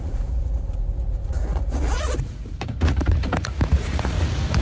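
A fluffy jacket being handled close to the microphone: fabric rustling, a zipper, and several bumps and knocks against the phone from about two and a half seconds in. Underneath is a low steady rumble inside the car.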